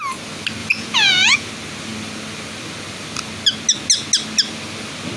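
Ringneck parakeet calling: a couple of short notes, then a drawn-out call that dips and rises in pitch about half a second in, followed by a quick run of about six sharp high chirps and another call near the end.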